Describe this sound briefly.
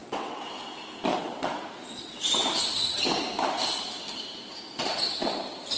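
Padel ball being bounced and struck with paddles.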